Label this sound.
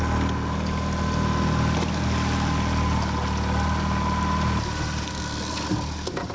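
outboard motor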